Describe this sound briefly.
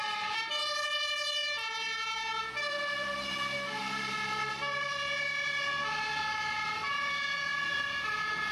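German two-tone emergency-vehicle sirens (Martinshorn), alternating high and low notes, with more than one siren overlapping.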